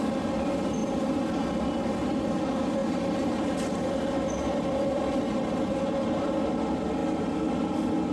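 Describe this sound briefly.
Interior running noise of an SMRT C151 metro train travelling along the track.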